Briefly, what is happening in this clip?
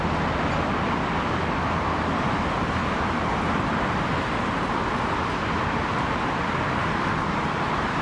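Lufthansa Cargo McDonnell Douglas MD-11F three-engine jet freighter landing: a steady jet roar.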